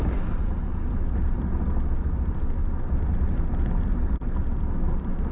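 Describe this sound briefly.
Steady road and engine noise heard inside a moving car: a continuous low rumble of tyres and drivetrain.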